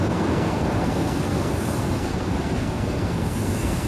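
Steady running noise of an ER2T electric multiple-unit train at speed, heard inside its passenger coach: wheels on the rails and the car body carrying an even low noise.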